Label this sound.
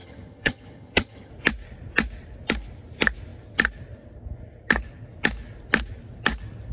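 knife batoning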